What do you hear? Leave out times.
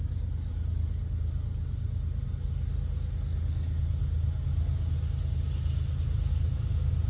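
CSX diesel freight locomotive drawing near and passing.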